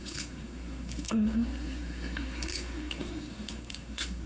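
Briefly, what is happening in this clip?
Shrimp and crab-leg shells being cracked and peeled by hand: scattered sharp clicks and crackles.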